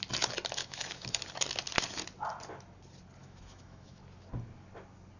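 Plastic-foil wrapper of a Magic: The Gathering set booster pack being torn open and crinkled by hand: a quick run of crackles and rustles with one sharp snap about two seconds in. After that, quieter handling with a single soft knock a little after four and a half seconds.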